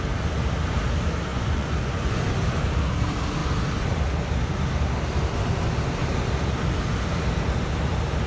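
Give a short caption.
Loud steady rush of wind with a low buffeting rumble, the airflow noise in a glider's cockpit while it climbs on aerotow behind a tow plane.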